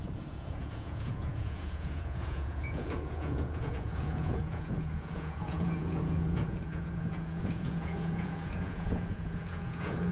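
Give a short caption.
Open-air trailer tram in motion.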